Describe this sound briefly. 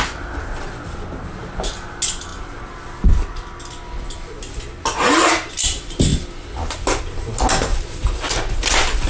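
A shrink-wrapped trading card box being handled and moved on a mat: plastic wrap and box surfaces rubbing and rustling in short bursts.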